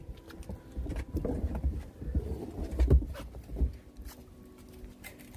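Lycan Shepherd wolfdog puppies tussling over a raw whole chicken, with low grumbling and scuffling from about a half to three and a half seconds in, then quieter.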